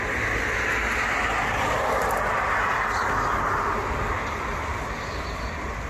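A car driving past, its tyre and engine noise swelling to a peak about two seconds in and then fading away, over a steady low rumble.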